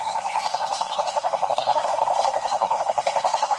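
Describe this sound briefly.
Male cururu toad (Rhinella) calling.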